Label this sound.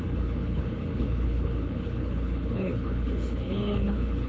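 rumble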